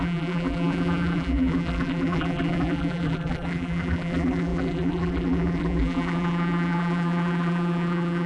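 Motorcycle engine running hard under throttle as it is ridden through loose beach sand, its revs held steady and then stepping up and down several times.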